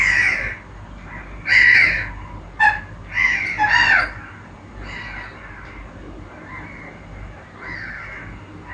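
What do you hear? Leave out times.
Pied avocets calling.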